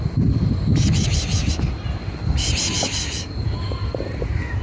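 Insect chirping in two short pulsed trills of about a second each, at about seven pulses a second, over a low rumble.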